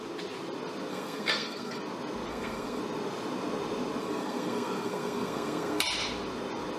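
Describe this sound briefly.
A forge runs with a steady rushing noise while red-hot steel is worked at a bench vise.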